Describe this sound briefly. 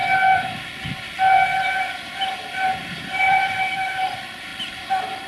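Locomotive horn of CFR locomotive 64-1357-4 sounding a rhythmic run of short and longer honks, some in quick pairs, as the train approaches.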